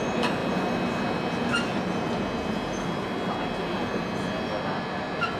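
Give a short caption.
Northern Line 1995 Stock tube train running through a tunnel, heard from inside the carriage: a steady, dense noise of wheels on rail.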